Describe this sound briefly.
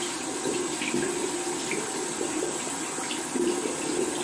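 Tap running into a bathroom sink, with small splashes as water is scooped onto the face to rinse it after a shave.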